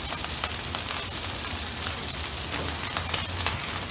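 Pre-cooked rice with a little olive oil sizzling on a hot flat-top griddle: a steady crackling hiss.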